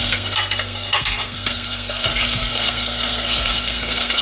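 Metal tongs clicking a few times against the stainless steel inner pot of an Instant Pot as turkey wings are set in, over a steady hiss.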